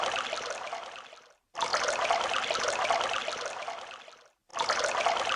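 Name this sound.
water tap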